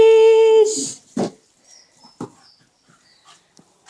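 A dog gives one long whining cry lasting about a second, rising at the start and then holding a steady pitch. It is followed by a few faint sharp taps.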